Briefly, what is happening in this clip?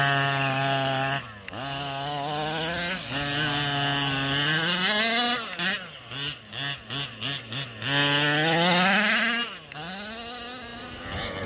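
A 1/5-scale RC car's 27cc two-stroke petrol engine revving up and easing off over and over as it is driven, running well.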